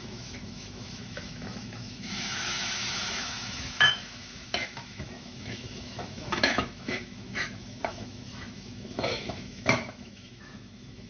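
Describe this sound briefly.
Steel spoon stirring and scraping crumbly besan zunka in a metal kadhai, with many sharp clinks of the spoon against the pan.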